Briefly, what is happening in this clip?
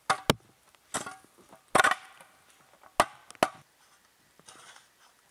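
A short-handled shovel digging into snow in irregular scoops, crunching and scraping, with the blade scraping over sticks and frozen ground beneath.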